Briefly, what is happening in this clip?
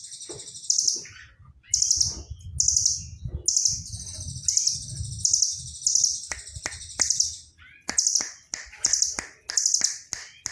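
Caged blue nuthatch calling.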